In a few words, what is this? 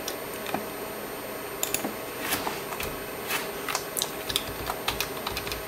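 computer keyboard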